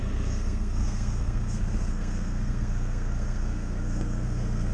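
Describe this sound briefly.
2003 Nissan Terrano 3.0 four-cylinder turbodiesel cold-started at −4 °C after the glow plugs were preheated.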